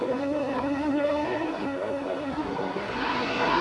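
CART Indy cars' turbocharged V8 engines running at speed in a steady, high engine note, which grows fuller and brighter near the end as the cars come closer.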